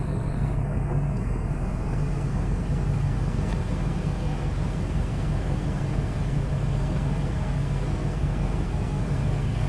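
Steady low hum of a car's engine running, heard from inside the cabin.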